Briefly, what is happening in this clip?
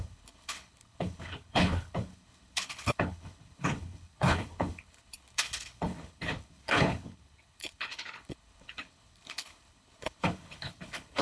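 Pallet-wood frame and boards knocking and clattering against a wooden workbench as they are handled and positioned: irregular sharp knocks and thuds, some in quick clusters, with short pauses between.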